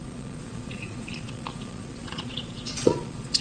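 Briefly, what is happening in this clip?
Sauerkraut liquid poured in a thin stream from a bowl onto pasta rolls in a casserole dish: faint wet dripping and splashing.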